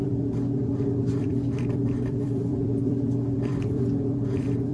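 A pencil drawing on paper in faint, short scratchy strokes over a steady low hum.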